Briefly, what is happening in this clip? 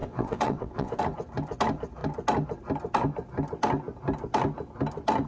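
6 hp Witte hit-and-miss engine running.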